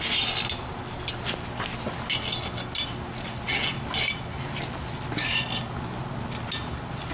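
Scattered light metallic clicks, clinks and short scrapes of metal engine parts being handled against the aluminium cylinder bore of a Subaru EJ253 engine block, over a faint low hum.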